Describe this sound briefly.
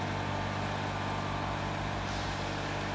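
Carraro 3800 HST compact tractor's engine running steadily while the tractor pulls a subsoiler through the ground.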